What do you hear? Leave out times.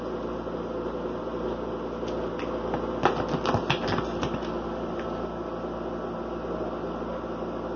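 Steady low room hum.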